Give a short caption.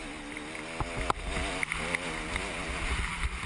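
KTM motocross bike's engine revving up and dropping back again and again as it is ridden hard around a dirt track, with wind buffeting the helmet-mounted microphone.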